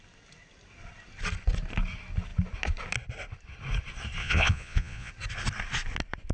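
Handling noise on a hand-held action camera: a run of irregular knocks and scrapes over a low rumble as it rubs and bumps against skin and an inflatable vinyl river tube, starting about a second in.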